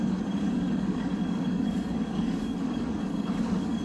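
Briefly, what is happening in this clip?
CSX freight train hopper cars rolling past on steel wheels, a steady, continuous noise of wheels on rail.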